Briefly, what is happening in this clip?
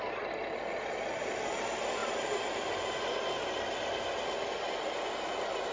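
Scale RC K-700 6x6 dump truck driving loaded with sand.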